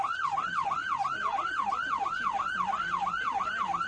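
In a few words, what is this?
police siren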